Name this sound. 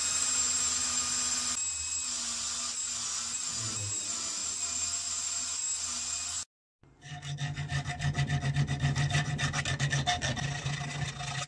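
drill and file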